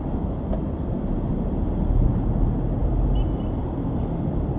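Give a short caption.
Steady road-traffic noise heard while cycling, with wind rumbling on the microphone.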